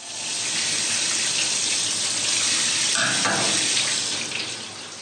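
Tap water running in a steady stream over a fish held under the faucet, splashing off the fish and a wooden cutting board in a steel sink. It starts suddenly and eases off near the end.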